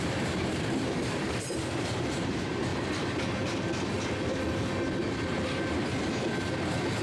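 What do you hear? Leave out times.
Freight train of loaded steel-coil flatcars rolling past: a steady rumble of steel wheels on rail, with irregular clicks as the wheels cross rail joints.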